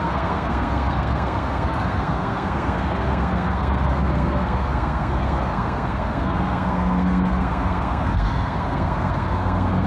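Steady highway traffic noise: the continuous rush of tyres and engines from passing vehicles. A low hum rises twice, and there is one short thump about eight and a half seconds in.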